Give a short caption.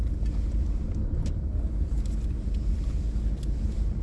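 Steady low diesel engine rumble heard from inside a car's cabin.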